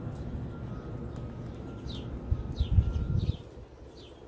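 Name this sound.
bird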